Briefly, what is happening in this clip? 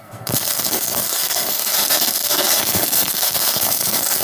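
Stick (MMA) welding arc crackling on thick steel flat bar.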